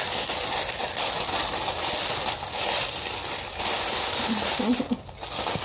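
Plastic postal mailer bag rustling and crinkling in irregular bursts as it is pulled open by hand, then the clear plastic wrap of the item inside crackling as it is drawn out.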